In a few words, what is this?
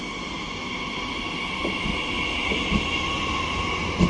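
train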